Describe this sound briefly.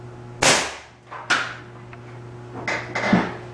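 A single shot from a homemade .177 smooth-bore pneumatic gun fired by a solenoid valve on 150 psi air.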